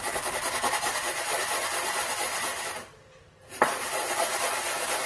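Stainless steel ring mould twisted back and forth on a floured bamboo cutting board while it shapes a cottage-cheese patty: a steady scraping rub of metal on flour and wood. It stops briefly a little past halfway and starts again with a light click.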